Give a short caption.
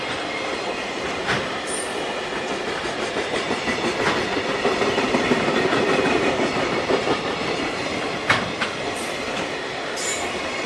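Freight train's container flatcars rolling past at close range: steady wheel-on-rail rumble with clicks from the rail joints.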